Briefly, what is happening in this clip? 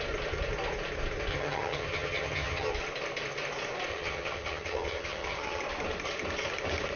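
Kerosene-fired hot-air engine fans running on the heat of their flames, giving a fast, even mechanical clatter under the whir of the spinning blades.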